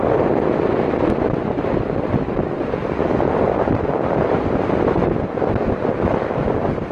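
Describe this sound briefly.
Steady wind noise rushing over the microphone of a camera mounted on a mountain bike descending fast on an asphalt road.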